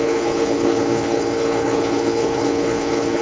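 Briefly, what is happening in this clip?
High-pressure air compressor running steadily, filling a PCP airgun's air reservoir; a constant mechanical hum with several steady tones that does not change.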